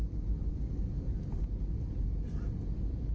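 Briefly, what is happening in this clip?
Steady low rumble of jet engines and rushing air heard inside the cabin of an Airbus A320-family airliner on final approach, descending onto the runway.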